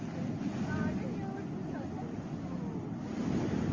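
Debris flow of mud and rock surging down a mountain stream channel, a fresh surge arriving: a steady, low rushing rumble.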